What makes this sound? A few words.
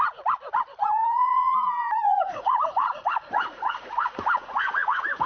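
voice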